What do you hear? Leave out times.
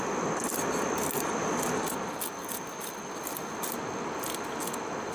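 Steady rush of flowing river water under a continuous high insect drone, with scattered sharp scratchy clicks of a knife scraping scales off fish.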